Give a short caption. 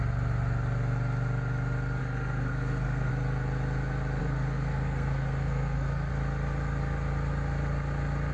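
Triumph Bonneville T120's parallel-twin engine running under way, heard from the bike itself.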